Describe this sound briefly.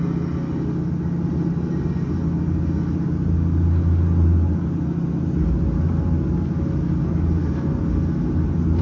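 Cat 568 log loader's diesel engine running steadily under hydraulic load while its grapple swings and sets pulp logs onto a log truck, with a sharp knock of logs landing late on.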